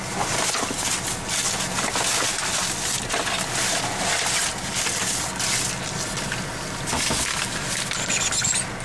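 Rummaging through a car's glove compartment for plastic silverware: continuous crinkling and rustling of packets with small clicks and clatters, over a steady low hum in the car.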